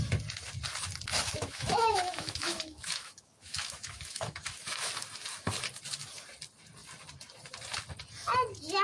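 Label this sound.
toddler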